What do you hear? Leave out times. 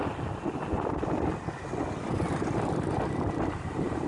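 Wind buffeting the microphone of a camera carried on a moving motorcycle, a steady rush that swells and dips in gusts, with the motorcycle's running noise underneath.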